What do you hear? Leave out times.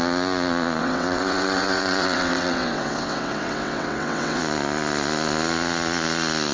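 ENYA 19V two-stroke glow engine of a 1/8-scale RC buggy running hard as the car drives, its pitch rising and falling over and over with the throttle.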